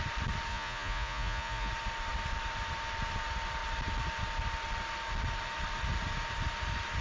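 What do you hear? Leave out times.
Can-Am Spyder three-wheeled motorcycle cruising at road speed: steady wind buffeting on the microphone over engine and road noise, with a thin steady whine that runs throughout.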